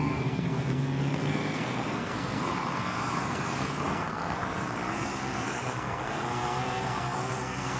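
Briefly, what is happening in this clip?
First-generation Ford Bronco's engine revving hard under load as the 4x4 climbs a soft sand dune.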